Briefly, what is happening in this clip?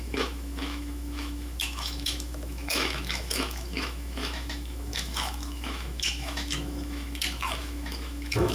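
Close-miked chewing of a queso-dipped tortilla chip.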